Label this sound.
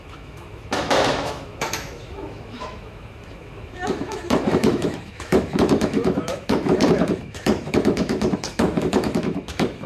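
footsteps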